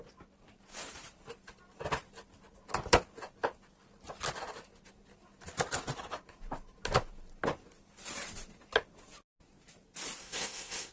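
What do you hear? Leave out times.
Kitchen knife cutting raw chicken on a wooden cutting board: faint, irregular taps and scrapes of the blade against the board.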